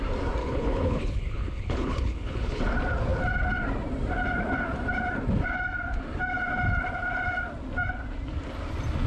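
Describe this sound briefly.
Mountain bike descending a dirt trail, with steady wind and tyre rumble.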